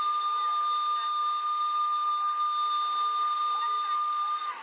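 Miniature live-steam locomotive's whistle blowing one long, steady, high-pitched blast that cuts off near the end, with crowd voices faint beneath.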